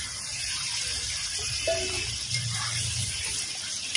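Spiced gravy bubbling at the boil in a steel kadai as fried climbing fish are added, a steady hiss, with a sharp click near the end.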